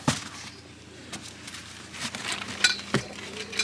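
Handling noise as a cardboard box is set in place in a car: several sharp knocks, two of them close together a little before three seconds in, with rustling between them and a faint steady hum underneath.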